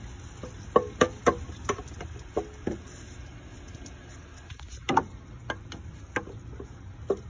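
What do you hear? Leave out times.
Metal hand tools clinking, tapping and prying against an engine's water pump and housing as the pump is worked loose. The sharp metallic clicks come scattered.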